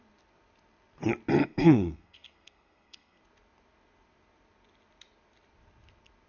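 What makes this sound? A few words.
voice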